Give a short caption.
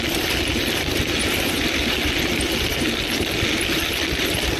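Bicycle rolling at speed along a crushed-stone rail trail: steady tyre noise on the gravel with a dense, rapid rattling and clicking throughout.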